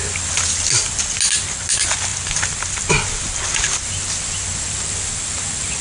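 A few sharp clicks and taps between about one and two seconds in, as fishing tackle and a freshly caught fish are handled, then a short low falling sound around three seconds in.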